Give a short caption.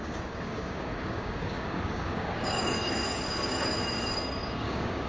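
LIRR M3 electric multiple unit running along the track with a steady rumble.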